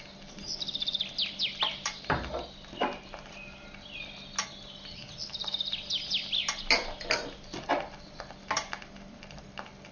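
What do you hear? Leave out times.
Scattered clicks and knocks of kitchen utensils against dishes.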